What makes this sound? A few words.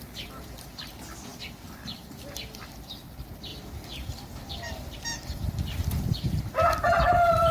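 rooster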